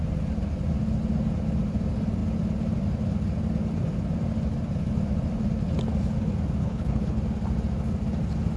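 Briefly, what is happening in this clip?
Vehicle engine idling steadily, a low even rumble.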